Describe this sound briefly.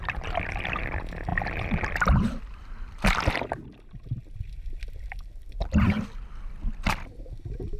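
Muffled underwater sound through a camera's waterproof housing: water rushing and gurgling past.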